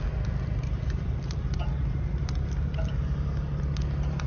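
Food crackling on a wire grill, with scattered sharp pops and clicks over a steady low hum.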